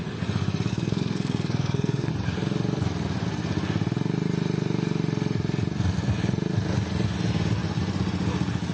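A motor vehicle's engine running loud and steady close by, a low pulsing rumble that holds an even pace throughout.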